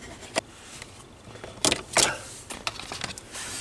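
Plastic under-dash trim of an Alfa Romeo MiTo being handled and pulled to expose the OBD connector: a few sharp plastic clicks and knocks, the loudest two about two seconds in, followed by a quicker run of smaller ticks.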